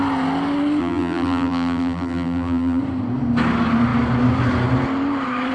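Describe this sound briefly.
Drift cars' engines revving hard, the pitch rising and falling with the throttle, over the steady screech of spinning rear tyres as the cars slide sideways.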